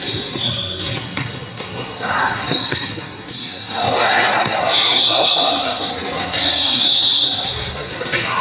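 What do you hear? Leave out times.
Volleyball play in an echoing gymnasium: balls being struck and bouncing on the hardwood floor amid indistinct players' voices, with several short high-pitched squeaks.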